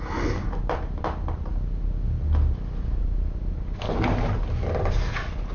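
Magazine pages being turned and handled: soft paper rustles with a few light taps and ticks.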